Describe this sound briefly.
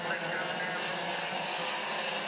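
A pack of racing karts running round the circuit, their engines together making a continuous droning whine whose pitch wavers as they go through the corners.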